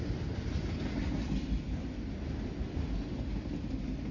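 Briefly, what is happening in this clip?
Autorack freight cars rolling past: a steady, heavy rumble of steel wheels on rail, with a thin, high-pitched wheel squeal coming and going.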